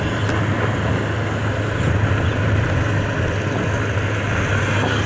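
Motorcycle engine running at a steady speed while riding, a constant low hum under an even haze of wind and road noise.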